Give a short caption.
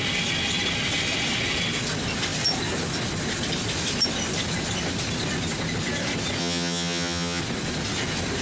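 Steady rumble and clatter of steam locomotive No. 630 running, heard from inside its cab.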